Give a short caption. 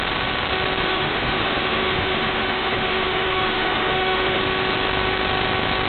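Steady electrical hiss and hum, with several faint steady whining tones and nothing else happening.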